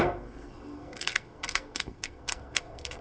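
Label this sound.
pepper grinder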